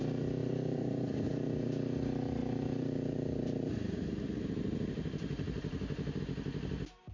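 Motorcycle engine running under way at low speed. About halfway through its note drops and turns choppier as it slows, then the sound cuts off abruptly near the end.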